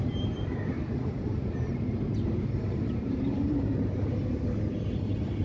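Steady low rumble of outdoor background noise, with a few faint, short high chirps.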